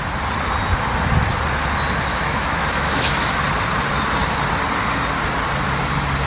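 Steady road-traffic noise with a low engine hum, and a few light clicks around the middle.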